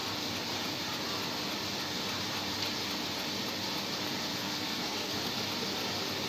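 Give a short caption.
Steady noise of a denim laser engraving machine at work, its fume extraction drawing off the smoke as the beam burns a camo pattern into denim.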